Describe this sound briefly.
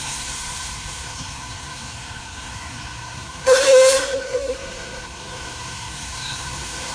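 Steady hiss of steam venting from a Shay geared steam locomotive.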